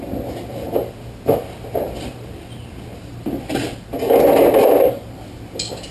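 A few light knocks and clunks, then a louder rumbling scrape lasting under a second, fitting a mechanic's creeper rolling out over a concrete garage floor.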